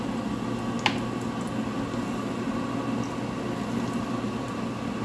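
Fennel seeds, star anise and bay leaves frying in hot ghee, a steady gentle sizzle with a small pop about half a second in.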